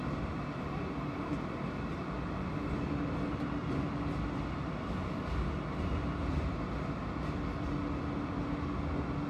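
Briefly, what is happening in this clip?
Alstom R160A subway car running at speed, heard from inside: a steady rumble of wheels on rail with a low steady hum.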